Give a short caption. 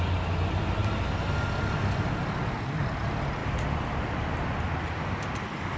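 Road traffic at an intersection.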